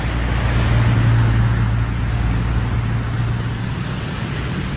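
Heavy dump truck passing on a wet road: a low engine drone over the hiss of tyres on water, loudest about a second in and fading after a few seconds.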